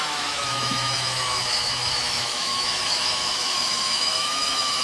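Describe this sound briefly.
Small handheld cordless power tool grinding old mortar out of the bottom course of brickwork. Its motor whine wavers in pitch as it is pressed in and eased off.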